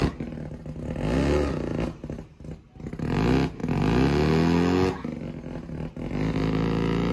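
Van engine being revved in repeated bursts, the pitch climbing on each rev and then cutting off abruptly, then held at a steady higher speed near the end, while it is being tuned from a laptop.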